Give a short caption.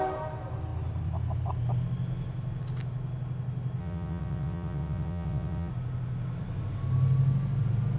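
TransPennine Express passenger train running slowly past along the platform.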